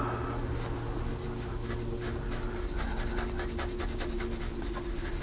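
Watercolour brush stroking and dabbing on paper: a few light strokes, then a rapid run of quick dabs about halfway through that lasts a couple of seconds.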